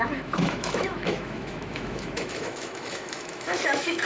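Gift-wrapping paper crinkling and tearing in short crackles as a present is unwrapped, with one sharp knock about half a second in.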